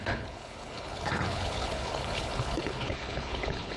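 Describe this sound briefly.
Chicken pieces deep-frying in hot oil in a wok, a steady sizzle, with a few sharp clicks.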